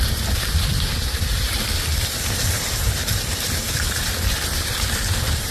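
Wind rumbling and buffeting on the microphone over a steady outdoor hiss, with a few faint ticks.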